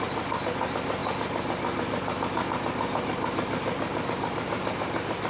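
A narrowboat's air-cooled Lister diesel engine running steadily under way, with an even, regular beat.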